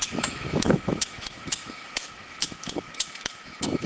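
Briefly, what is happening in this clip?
Small electric blower on a homemade wood gasifier running with a steady whine, while sharp clicks repeat irregularly as a lighter is struck at the smoking gas outlet to light the producer gas.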